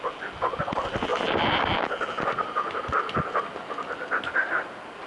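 A dog panting close to the microphone, with scattered clicks and rustles of handling.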